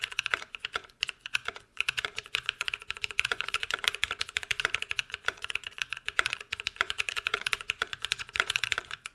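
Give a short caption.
Fast, continuous typing on an IDOBAO ID80 mechanical keyboard fitted with Novelkeys NK Cream linear switches lubed with Krytox 205g0 and PBT keycaps.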